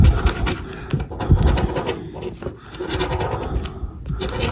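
A plastic scratcher tool scraping the latex coating off an instant lottery scratch-off ticket in quick, irregular strokes, with a couple of soft thumps in the first two seconds.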